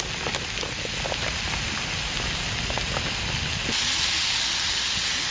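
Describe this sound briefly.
Marinated meat sizzling in a hot steel frying pan over a wood fire.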